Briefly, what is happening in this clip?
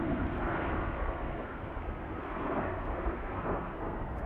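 Eurofighter Typhoon jet's twin turbofan engines roaring as it flies past.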